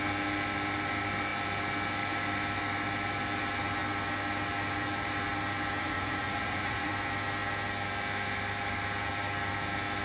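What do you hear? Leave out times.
1512F3 CNC vertical turning lathe running: a steady machine hum with several steady tones.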